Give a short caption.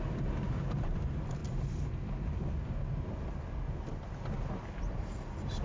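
Car driving slowly on a dirt road, heard from inside the cabin: a steady low rumble of engine and tyres.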